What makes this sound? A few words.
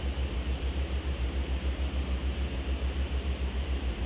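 fan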